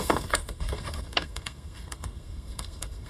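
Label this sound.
pen writing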